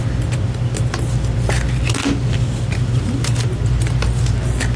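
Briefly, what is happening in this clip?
Small clicks, snips and rustles of a trading-card box being cut open and unpacked.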